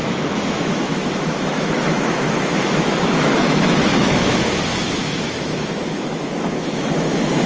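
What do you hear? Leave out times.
Ocean surf breaking and washing up a sandy beach, swelling and easing with each wave, with wind buffeting the microphone.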